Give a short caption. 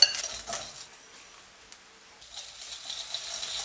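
Hand whisk beating softened butter and sugar in a glass bowl: fast, continuous scraping and clinking strokes against the glass as the butter is creamed.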